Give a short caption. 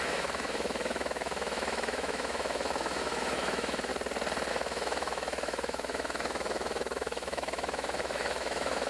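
Steady running noise of an AH-64 Apache attack helicopter in flight, an even rotor and turbine noise that holds unchanged throughout.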